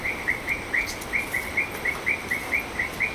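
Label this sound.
stream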